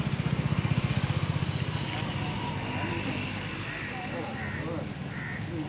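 Outdoor background of people talking quietly, over a steady low rumble that pulses rapidly during the first couple of seconds.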